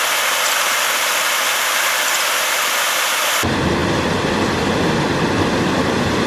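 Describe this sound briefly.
Waterfall plunging into a rock pool: a steady rushing roar.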